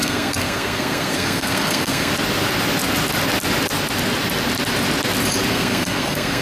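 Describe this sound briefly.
Plastic bags of sawdust and a glass spawn bottle being handled, with scattered small clicks and clinks through a steady low background hum.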